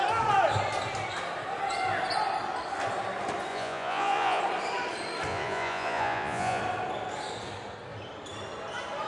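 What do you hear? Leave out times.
Live game sound in a large gym: a basketball bouncing on a hardwood court amid indistinct spectator chatter and shouts.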